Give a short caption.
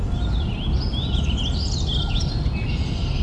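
Spring birdsong.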